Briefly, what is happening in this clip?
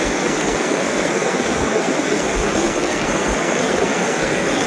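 Small moorland stream rushing over a rocky cascade: a steady, even rush of water, with a few faint low bumps now and then.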